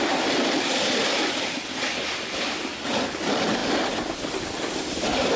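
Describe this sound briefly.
Loud, steady rushing and scraping of a snowboard run down packed snow: board edges sliding over the piste and wind on the microphone, dipping briefly a few times.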